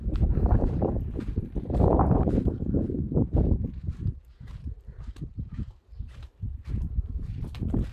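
Wind buffeting a phone's microphone, with footsteps on dry dirt and gravel; the wind eases about halfway through.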